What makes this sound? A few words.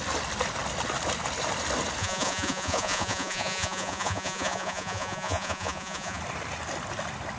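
water splashing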